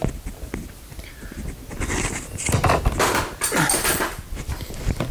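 Close-up handling noise of a clip-on lavalier microphone held against a refrigerator thermostat: scattered rustles and small clicks, louder rustling about three seconds in.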